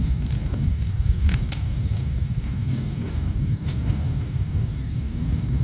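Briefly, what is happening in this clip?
Bare hands scraping and digging into dry, crumbly soil.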